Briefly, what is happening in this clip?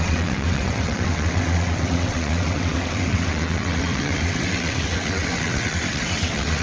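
Busy road traffic: motorcycles, cars and auto-rickshaws passing close by in a steady rush of engine and tyre noise with a strong low rumble.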